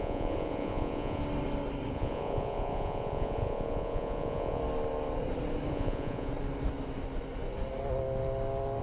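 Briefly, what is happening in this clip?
Can-Am motorcycle engine running with loud wind rush, first steady at highway speed. After a brief dropout its pitch climbs and falls back several times, as with acceleration and gear changes.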